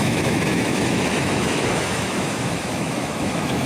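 Ocean surf washing on the beach, a steady rushing noise, with wind buffeting the microphone.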